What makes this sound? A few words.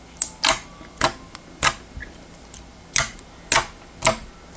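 slime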